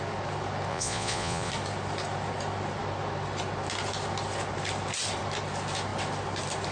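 Paper rustling and crinkling as collage cuttings and notebook pages are handled, in short scattered bursts with one louder rustle about four and a half seconds in.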